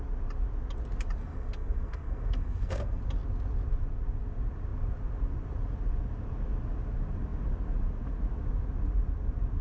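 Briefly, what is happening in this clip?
Steady low rumble of road and engine noise from a car being driven.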